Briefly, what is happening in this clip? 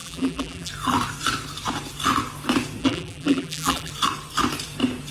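Ice cubes being bitten and crunched in the mouth, close to the microphone.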